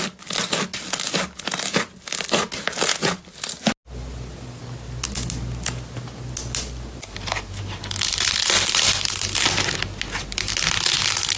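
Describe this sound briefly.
Hands squeezing, kneading and pressing slime: dense sticky crackles and pops that come in quick bursts.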